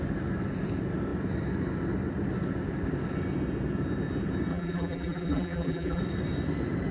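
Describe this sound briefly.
Steady low rumble of a Tokyo Metro 16000 series electric train moving through the depot yard.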